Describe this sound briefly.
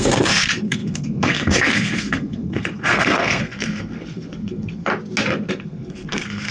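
Small ornate metal scissors snipping paper in short cuts, mixed with the rustle and crinkle of paper, plastic film and foil being handled.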